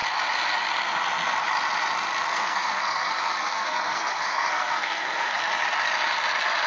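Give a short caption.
A battery-operated toy motorcycle race track switched on, its small electric motor and plastic gearing running with a steady whirring, ratcheting clatter.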